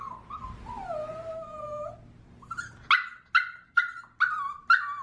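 Small white puppy crying in its wire crate: high thin whining with a falling whine, then from about three seconds in a run of about six sharp yelps, each trailing off into a whine.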